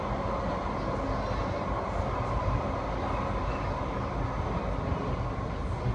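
TriMet MAX light rail car running along the track at speed, heard from inside the car: a steady rumble with a continuous whine.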